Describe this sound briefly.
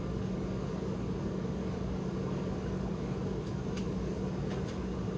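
Steady cabin drone of a Boeing 717-200 in flight, its rear-mounted Rolls-Royce BR715 turbofan just outside the window, with a constant low hum over the rush of air.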